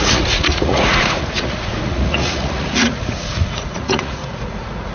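A low, uneven rumble with a few sharp clicks and knocks scattered through it, the loudest about a second in and about three seconds in.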